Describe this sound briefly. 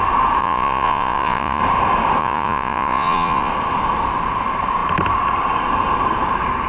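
Motorcycle running steadily on the road, its engine mixed with wind and road noise.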